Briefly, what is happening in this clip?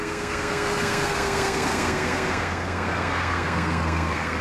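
A car driving past on an asphalt road.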